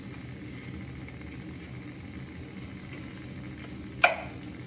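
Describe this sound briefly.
An egg frying in a non-stick pan, a steady sizzle. Small clicks are scattered through it.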